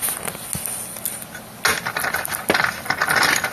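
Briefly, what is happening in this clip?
Handling noise.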